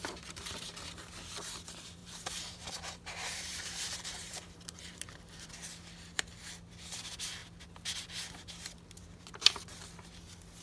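Paper rustling and sliding as journal pages and a folded paper insert are handled, unfolded and turned, with small scattered taps. One sharp click about ten seconds in is the loudest sound.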